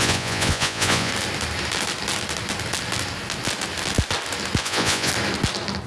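Anar (flower-pot ground fountain firework) hissing as it sprays sparks, with a rapid, irregular run of sharp cracks and pops from the stars it throws off. It dies away near the end.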